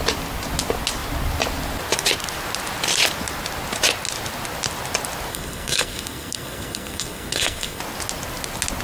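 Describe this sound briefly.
Wood campfire burning damp wood, crackling with sharp, irregular pops and snaps.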